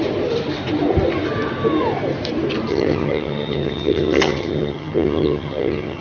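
Saharanpuri pigeons cooing, many short overlapping coos one after another. A single sharp click comes about four seconds in.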